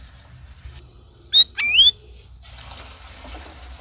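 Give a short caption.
Cucak rawis songbird singing: sharp whistled notes and quick runs of falling chirps, with short pauses between phrases, over a faint low hum.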